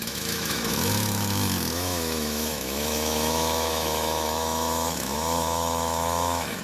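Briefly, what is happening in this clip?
Two-stroke chainsaw engine driving a homemade raft's outboard propeller.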